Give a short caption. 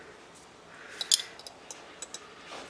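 Dried parsley being added to a glass mixing bowl: faint rustling with a few light clicks.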